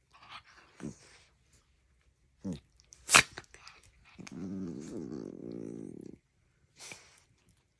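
Two small dogs play-fighting: a couple of short falling grunts, a sharp click about halfway through, then a long play growl lasting about two seconds.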